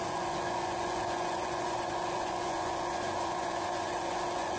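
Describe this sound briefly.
A compressed-air paint spraying rig running steadily: a constant machine hum with steady tones under an even hiss of air, with no break.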